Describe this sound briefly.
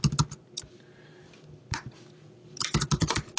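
Typing on a computer keyboard.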